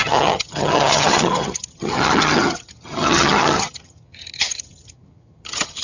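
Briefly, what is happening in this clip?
Small hand saw cutting into a wooden pencil held in a vise.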